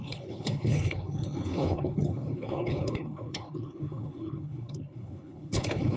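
Small sharp clicks and taps of metal tweezers and the IC's pins against a circuit board as a switching IC is pressed into its holes. The loudest clicks come near the end, over a faint steady hum.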